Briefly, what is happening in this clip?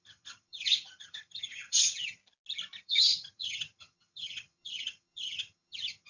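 Origami paper crackling and rustling in short, irregular bursts as it is folded and creased by hand.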